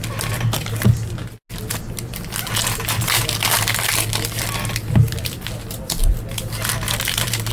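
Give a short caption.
Foil football-card pack wrappers being torn open and crinkled by hand, a dense crackling with many sharp little snaps. The audio cuts out completely for a moment a few times.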